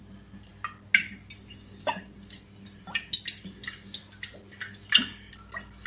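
Oil glugging out of a glass bottle as it is drizzled over a tray of shredded cabbage: a string of faint, irregular drips and plops, the loudest about five seconds in.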